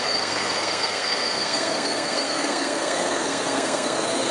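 Bosch abrasive cut-off saw running under load, its spinning disc grinding through a steel round bar with a steady high whine over a harsh rasp. The whine sags a little in pitch as the disc takes the cut.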